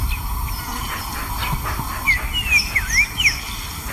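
Birds chirping: a cluster of short, quick sweeping whistles in the middle, over a steady low rumble of bush ambience.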